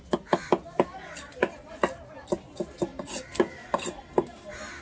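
Heavy knife striking sankara fish on a wooden log chopping block: a run of sharp knocks at about three a second, with faint scraping between strokes. The knocks thin out toward the end.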